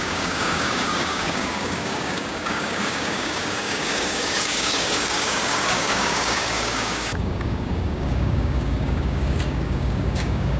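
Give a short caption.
HO-scale electric slot cars running on the track, a steady hiss of wheels and pickups with a few faint motor whines rising and falling.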